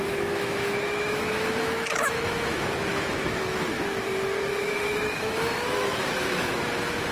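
Suzuki Bandit motorcycle's inline-four engine running at steady low revs over a constant hiss of wind and wet road. About two seconds in comes one brief, high-pitched squeal.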